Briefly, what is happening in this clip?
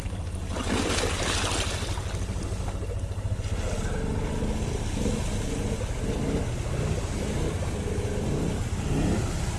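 Honda 520 ATV's single-cylinder engine running steadily as the quad wades through deep creek water.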